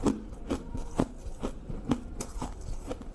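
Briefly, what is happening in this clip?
Ice being bitten off a block and chewed, a dense run of sharp crunches one after another.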